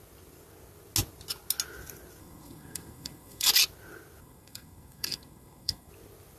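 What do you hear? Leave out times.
Small metal hand tools clicking and tapping against the parts of a model car as pieces are prised apart, in scattered sharp clicks.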